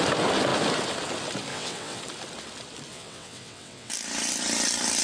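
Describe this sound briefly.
A blasted sandstone block breaking away from the quarry face and crashing down.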